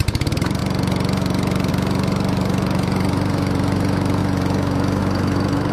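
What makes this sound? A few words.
lawn mower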